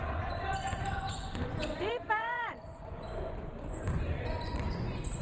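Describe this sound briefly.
Basketball bouncing on a hardwood gym floor in runs of sharp knocks, echoing in the hall.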